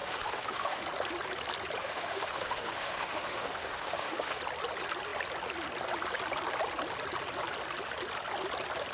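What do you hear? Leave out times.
A shallow rocky stream rushing and splashing over and between stones close by, a steady, even water noise.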